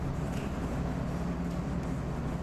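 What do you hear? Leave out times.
Steady droning hum of a window-type air conditioner running, with low steady tones under it. The faint rubbing of a whiteboard eraser comes and goes over it.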